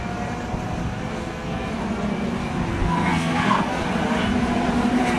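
A pack of Junior TKM karts' two-stroke engines buzzing at racing speed. The sound grows louder from about halfway through as the pack comes closer.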